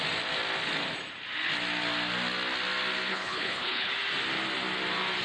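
Corded electric demolition hammer chiselling up old floor tiles and their mortar bed, a loud steady chatter that stops for a moment about one and a half seconds in, then starts again.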